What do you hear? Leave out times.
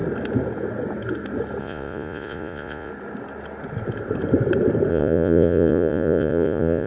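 Underwater sound from a scuba diver's breathing.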